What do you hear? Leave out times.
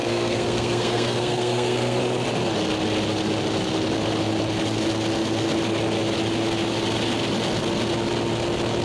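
Racing sidecar outfit's engine running hard at high revs, heard onboard.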